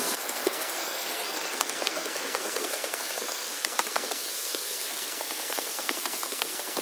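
Mountain stream flowing below the trail, a steady rushing hiss, with small scattered ticks throughout.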